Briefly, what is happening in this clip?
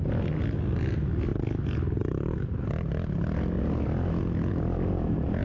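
Yamaha racing quad's single-cylinder four-stroke engine run hard at high revs, heard from on board, its pitch climbing and dropping as the rider accelerates and shifts.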